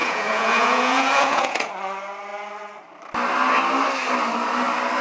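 Rally car engine revving hard as it accelerates, with a brief break in the note about two seconds in, like a gear change, then a lower note that fades. About three seconds in, the sound cuts suddenly to another rally car's engine running at high revs.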